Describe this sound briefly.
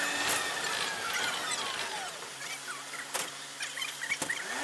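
City bus drivetrain whine.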